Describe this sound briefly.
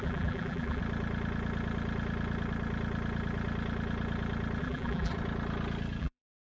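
Kubota L2501 compact tractor's three-cylinder diesel engine idling steadily.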